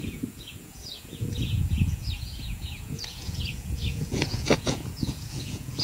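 Small birds chirping over and over, with gusts of wind rumbling on the microphone. A few sharp clicks come in the second half.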